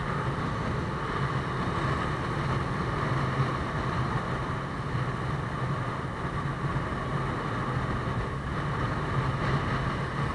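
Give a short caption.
Motorbike riding at a steady cruise, heard from a camera on the bike.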